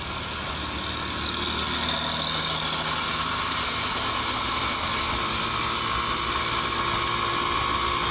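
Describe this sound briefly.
Lance Havana Classic 125 scooter's small single-cylinder engine running on the road, mixed with wind and road noise.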